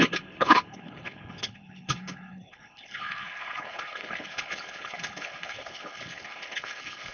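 A few sharp knocks and clinks of a frying pan on a gas stove. A little under three seconds in, an egg goes into hot oil and starts sizzling steadily.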